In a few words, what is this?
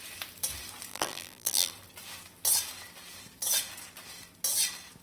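spatula in wok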